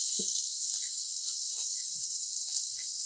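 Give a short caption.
Chopped onions sizzling as they go into hot oil in a nonstick kadai, scraped in from a steel plate.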